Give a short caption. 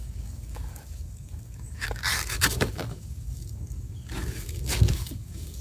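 Sweet taro stalks being cut through at their base with a blade: a series of separate crunching, tearing cuts at irregular intervals.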